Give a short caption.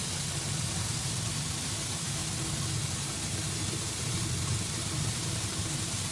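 Grain pouring in a continuous stream down the perforated stainless-steel sieve of an Arska weed-seed screen on a grain dryer, making a steady rushing hiss over a low machinery hum.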